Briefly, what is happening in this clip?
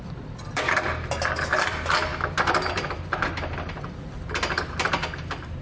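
Steel carriage bolt and spacer block rattling and clinking against the inside of a boxed vehicle frame rail as they are fed through it on a fish wire. The clinking comes in busy runs.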